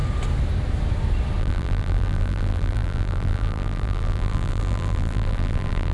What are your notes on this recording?
The town's noon time, The school bell, rubbish truck, Environmental sound